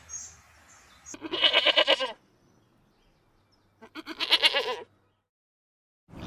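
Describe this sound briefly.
Sheep bleating.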